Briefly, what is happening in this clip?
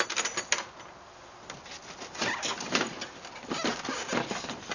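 Hard plastic clicking, rattling and scraping in five short bursts as hands work a headlight assembly loose from a 1999–2004 Ford Mustang's front end.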